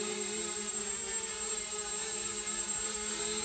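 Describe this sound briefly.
Homemade 250-class quadcopter's four DYS 1806 2300KV brushless motors spinning up after arming.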